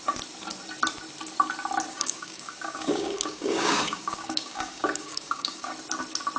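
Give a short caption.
Thin stream of tap water running into a sink, trickling with many small irregular drips and splashes.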